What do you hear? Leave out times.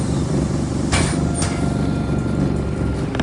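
City bus engine running and tyres on the road, heard from inside the passenger cabin while the bus drives.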